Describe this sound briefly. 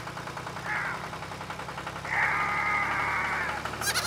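Tractor engine running steadily at idle, a low even rumble.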